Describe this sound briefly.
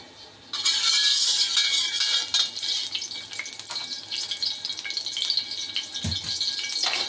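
Cooking oil sizzling and crackling in a wok on a gas stove as it heats before frying.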